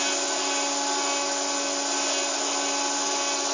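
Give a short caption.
MFX9512-4A four-spindle copy-milling machine running: its electric motors and belt-driven spindles make a steady whine over a rushing noise.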